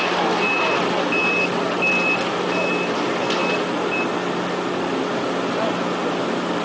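Heavy demolition machinery running with a steady engine hum, while a machine's backup alarm beeps about seven times, evenly spaced, stopping about three and a half seconds in.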